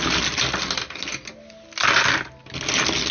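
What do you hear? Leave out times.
Pens, pencils and markers clattering against each other and the sides of a clear plastic storage box as handfuls are tipped in and shuffled around, in many short rattling spells with brief pauses.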